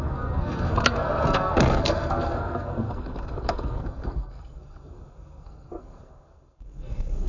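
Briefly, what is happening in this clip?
Car road and engine noise heard from inside the cabin.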